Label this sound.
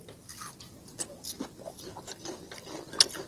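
chewing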